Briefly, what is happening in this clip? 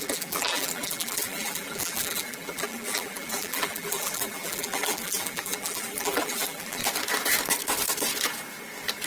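Irregular clicks, taps and scraping from a flathead screwdriver prying apart the metal frame and plastic parts of a laptop LCD panel.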